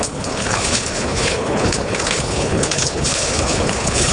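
Footsteps crunching through dry leaf litter and dead grass, with sharp crackles of small twigs breaking underfoot.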